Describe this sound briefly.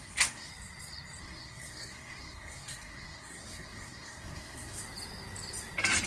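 A house front door being unlatched and pulled open.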